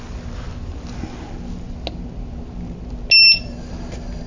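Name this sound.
electric unicycle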